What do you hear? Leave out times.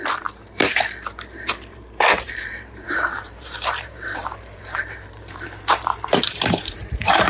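Footsteps crunching on gravel and firewood logs knocking as they are handled and set down, in a string of separate knocks and crunches.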